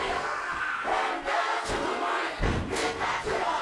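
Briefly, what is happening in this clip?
A large Māori kapa haka group chanting a haka in unison, many voices shouting together. Several heavy thuds from stamping feet and slapped bodies mark the beat.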